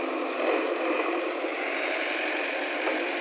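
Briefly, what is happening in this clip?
JCB 3DX backhoe loader's diesel engine running steadily while the backhoe arm digs soil.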